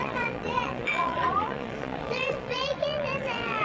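Children's high-pitched voices calling and chattering.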